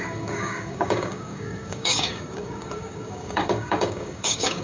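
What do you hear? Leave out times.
A metal spoon clinking against a steel bowl and a pan: a handful of sharp, irregularly spaced clinks as beaten egg is spooned out.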